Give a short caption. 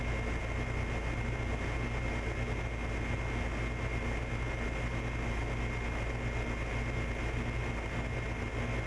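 2004 Goodman 3.5-ton heat pump outdoor unit running steadily in heat mode: its Copeland reciprocating compressor humming and its condenser fan blowing, with a thin, steady high-pitched tone over the hum.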